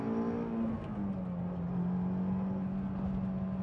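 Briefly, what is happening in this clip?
Honda S2000 CR's 2.2-litre inline-four pulling hard through its Mugen cat-back exhaust, heard from inside the cabin.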